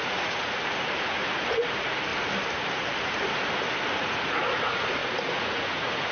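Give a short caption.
Hot oil sizzling steadily in a wok as sliced chillies, lemongrass and garlic are stir-fried, with a few sharp clicks.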